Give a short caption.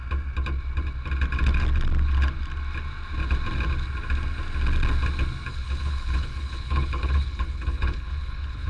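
Car driving along a gravel road: its engine runs steadily under a heavy low rumble from the tyres, with frequent small clicks of stones thrown against the car.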